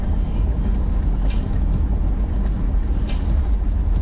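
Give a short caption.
Road noise inside a vehicle cruising on a highway: a steady low rumble of tyres and engine.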